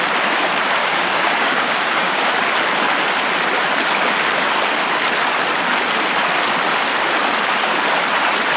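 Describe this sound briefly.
Flowing river water: a steady, even rush of running water that holds without breaks or changes.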